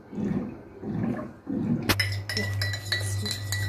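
Warm water running from a water dispenser's hot tap into a glass, with a low glugging every half second or so. About halfway it cuts to a teaspoon stirring in a tall glass, clinking many times against the sides over a low steady hum.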